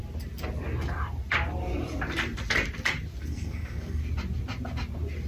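Low steady room hum with a few light taps and clicks of pencils on a table, bunched around the middle.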